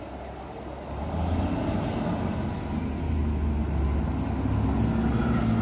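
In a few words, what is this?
fire truck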